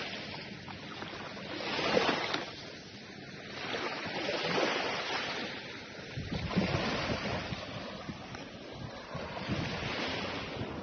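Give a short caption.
Small waves washing up onto a sandy beach.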